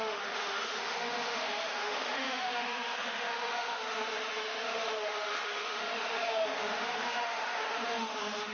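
Several racing motorcycles passing one after another at high revs, their engine pitch rising and falling as they go by.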